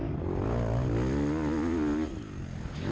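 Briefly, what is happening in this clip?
Motocross bike engine revving hard and running up through the gears, its pitch rising and falling again and again.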